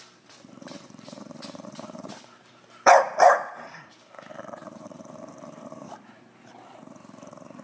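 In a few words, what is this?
dog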